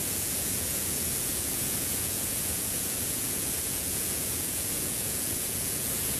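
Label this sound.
paint spray gun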